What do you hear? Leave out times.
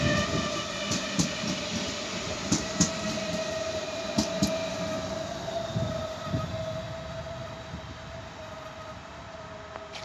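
Red electric multiple-unit train running past the platform: its wheels clack over rail joints, often in quick pairs.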